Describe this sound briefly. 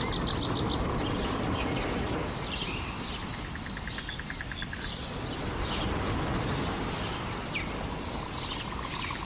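Ambient island soundscape: waves washing in.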